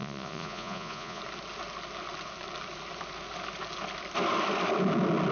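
Heavy rain falling on a street, a steady hiss that suddenly gets louder about four seconds in.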